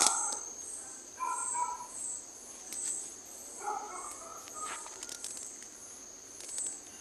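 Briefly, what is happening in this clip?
Night insects chirping faintly.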